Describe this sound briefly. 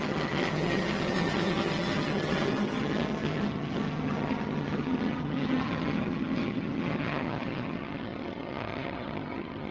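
Boeing 737 jet airliner climbing out at takeoff thrust.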